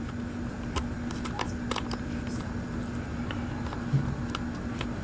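Scattered light clicks and ticks of a small metal nut and washer being handled and hand-threaded onto a toggle switch's threaded bushing in a plastic radio transmitter case, over a steady low background hum.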